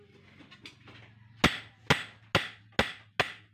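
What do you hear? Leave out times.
Ball-peen hammer striking a steel knife blade cut from a motorcycle brake disc on a steel post anvil.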